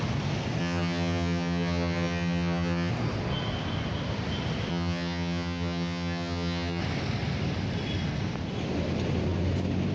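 Steady city street traffic noise: a continuous din of vehicle engines and road noise.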